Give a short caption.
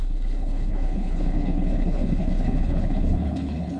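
A sudden loud rush of water with a deep rumble underneath.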